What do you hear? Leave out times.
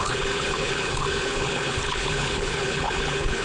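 Dense, steady droning noise with several fixed hums in it, and many small clicks and crackles scattered through it.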